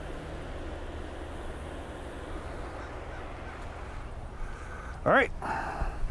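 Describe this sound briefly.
Steady outdoor background noise at the riverbank.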